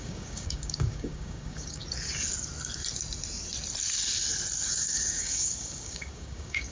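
Cola fizzing softly as an Oreo cookie is dunked in the glass: a hiss of bubbles that swells about two seconds in and fades about six seconds in. A few small drips and clicks follow as the cookie is lifted out.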